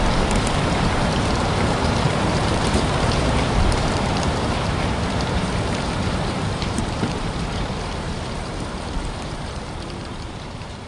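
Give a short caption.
Very heavy downpour of rain: a dense, steady hiss of rain with a few sharper splashes of drops.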